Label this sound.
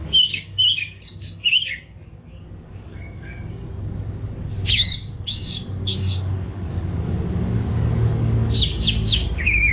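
thrush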